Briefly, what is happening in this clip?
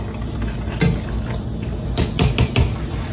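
Pasta server stirring spaghetti through a thick cream sauce in a pot on the stove, with a soft wet patter from the simmering sauce.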